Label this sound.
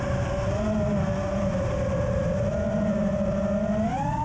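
quadcopter motors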